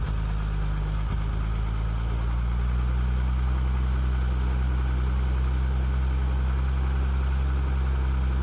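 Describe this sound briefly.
The 1948 Bedford truck's six-cylinder engine runs steadily on fuel poured from a bottle straight into the carburettor. It is running only off the bottle because the tank fuel is contaminated with water and stale fuel.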